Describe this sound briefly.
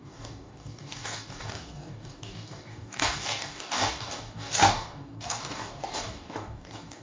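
Foil trading-card pack wrappers crinkling while the cards inside are slid out and flicked through by hand, in irregular rustling bursts.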